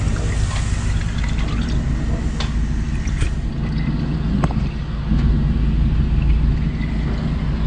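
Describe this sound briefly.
High-pressure drain jetter's engine running steadily, a low even drone, with scattered short clicks over it.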